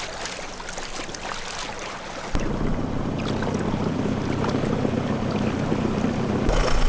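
Shallow water splashing and sloshing around an aluminium dinghy as it is dragged and kicked out into the shallows, followed by steadier lapping water with wind on the microphone.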